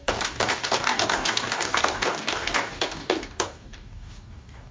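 Small audience applauding: a burst of quick, overlapping handclaps lasting about three and a half seconds, then dying away.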